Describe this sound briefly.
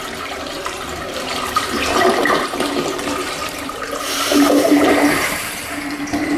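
A 1987 INAX (LIXIL) siphon-jet toilet flushing from a flush valve.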